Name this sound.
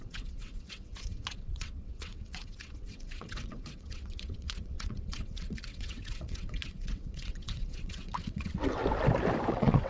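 clicks and water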